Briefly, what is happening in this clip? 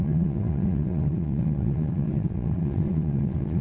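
Steady cabin noise inside a Boeing 777-300ER taxiing, its GE90-115B engines at taxi power: a constant low rumble with a faint steady whine above it.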